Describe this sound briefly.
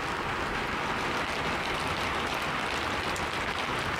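Calm rain as a faint, steady hiss, with light drops ticking here and there.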